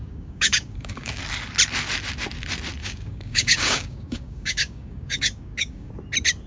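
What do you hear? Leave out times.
Common myna giving harsh, rasping calls in quick runs, begging with its beak wide open as it is hand-fed.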